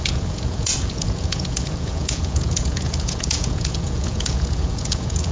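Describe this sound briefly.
Wood fire burning in a fireplace grate, crackling with irregular sharp pops from the logs over a steady low rumble of flames.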